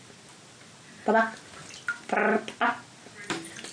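Three short voiced sounds, then water splashing in a bathtub near the end as a Cayuga duck moves about in the bathwater.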